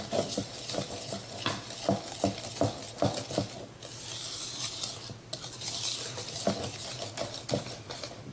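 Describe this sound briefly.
Wire whisk beating brownie mix, eggs, oil and water into batter in a mixing bowl: quick stirring with the wires clicking and scraping against the bowl, in spells with a few short pauses.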